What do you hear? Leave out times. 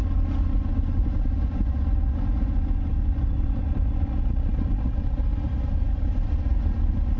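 Harley-Davidson Breakout 114's Milwaukee-Eight V-twin running through a Vance & Hines Big Radius exhaust, cruising at a steady, even throttle with no large revs.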